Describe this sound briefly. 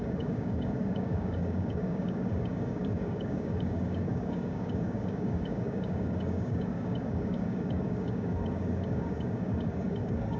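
Passenger train rolling slowly past.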